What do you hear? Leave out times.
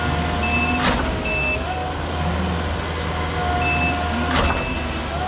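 Takeuchi compact track loader's engine running and dipping under load as it works dirt.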